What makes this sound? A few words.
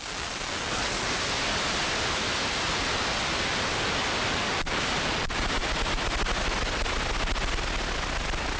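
static noise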